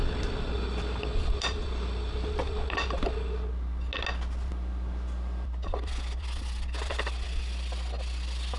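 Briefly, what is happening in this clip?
Hand-sanding the freshly routed edges of laminated wooden canoe stems with a sanding pad: repeated rubbing strokes, with a few sharp knocks as the pieces are handled on the router table, over a steady low hum.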